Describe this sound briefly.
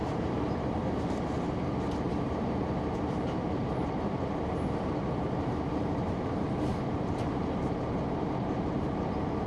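Caterpillar C9 ACERT diesel engine of a 2004 Neoplan AN459 articulated bus running steadily, heard from the rear of the passenger cabin.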